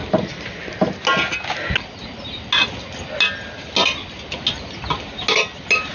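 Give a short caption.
Kitchen work.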